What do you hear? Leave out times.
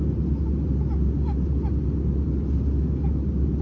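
Steady low rumble of Airbus A321-231 cabin noise: the IAE V2500 engines and the airflow, heard from inside the passenger cabin.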